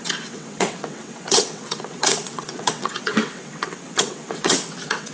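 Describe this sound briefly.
Irregular small plastic clicks and taps as a thin steel pick, cut down from an engine oil dipstick, is worked around the pressure tabs holding an instrument cluster's circuit board onto its pins. The clicks come singly and in short runs.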